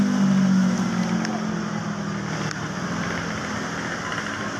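Road traffic: a passing motor vehicle's engine hum, loudest in the first second and then fading, over steady traffic noise.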